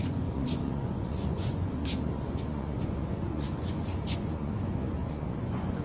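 Steady low rumble of a large ship's machinery heard on deck, with a faint steady hum, and a scatter of light ticks and clicks during the first four and a half seconds.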